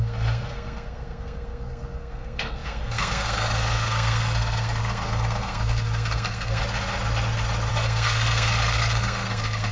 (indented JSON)
{
  "title": "Utena, Lithuania, building works",
  "date": "2022-01-26 16:15:00",
  "description": "Some tractor demolishing old building",
  "latitude": "55.49",
  "longitude": "25.58",
  "altitude": "108",
  "timezone": "Europe/Vilnius"
}